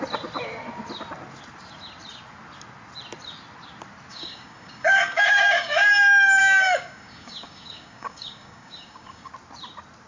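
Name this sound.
chicken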